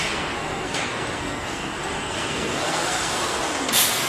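Truck assembly line floor noise: a steady machinery din broken by short, sharp air hisses, one about a second in and two close together near the end.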